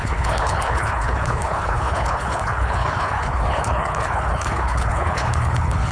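Footsteps walking on a wet tarmac path, a quick train of light clicks over a steady hiss.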